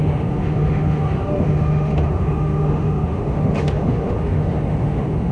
Soundscapes > Nature
East River- Calm Night hellgate bridge Queens New York
East River New York in Astoria Queens. Calm river. Stereo. Field recording using two comica vm40 mics.